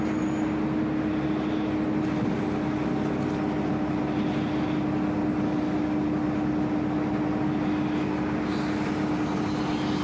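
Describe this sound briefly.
Crane engine running steadily under load, a constant hum over mechanical noise with no change in pitch.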